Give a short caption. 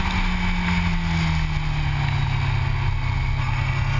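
Yamaha R6 sport bike's inline-four engine running at speed, its pitch rising and falling with the throttle through the curves, over steady wind rush on the camera.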